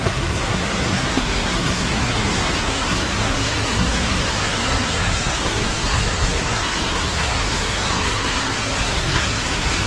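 Steady, even rushing of falling water, with no breaks or separate events.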